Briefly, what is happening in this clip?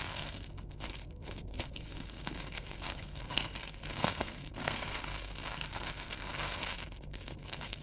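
Thin plastic courier bag crinkling and rustling as it is cut open with scissors and pulled apart by hand, with a few sharper snips and clicks along the way.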